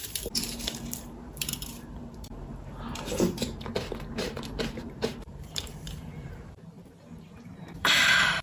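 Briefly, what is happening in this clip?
Drink-making handling sounds: scattered crinkles, clicks and crunches.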